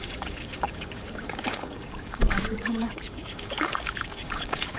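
Shallow muddy water splashing and sloshing as stranded fish are scooped out by hand and with a wire basket, with many small scattered splashes. A dull thump about two seconds in is the loudest sound, followed by a brief voice.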